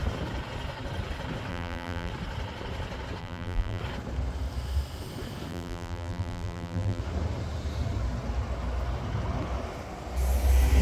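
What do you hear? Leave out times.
Bus engines running at a stand.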